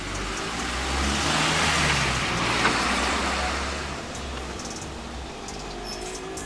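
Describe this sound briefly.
A motor vehicle passing on the road.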